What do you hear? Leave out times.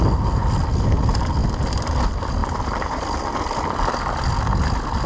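Mountain bike descending a dirt singletrack at speed: a steady loud rush of wind buffeting the action camera's microphone, mixed with tyre rumble and small clicks and rattles from the bike over rough ground.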